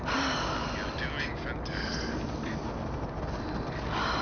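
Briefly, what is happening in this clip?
A woman taking deep breaths through her mouth in the Wim Hof breathing method.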